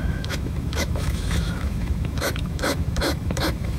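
Fountain pen nib scratching faintly across a paint-sample card in short, irregular drawing strokes.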